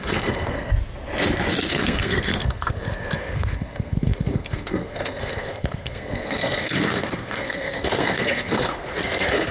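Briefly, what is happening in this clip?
Footsteps crunching on loose, rocky desert ground.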